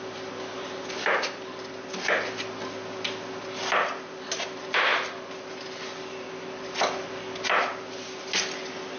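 Chef's knife chopping down through raw russet potato onto a thin cutting mat: about seven separate, irregularly spaced chops, the loudest about five seconds in.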